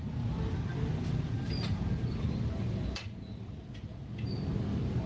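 A steady low rumble of street-stall noise, easing off for a moment a little past halfway, with two sharp metallic clicks, one just under two seconds in and one about three seconds in.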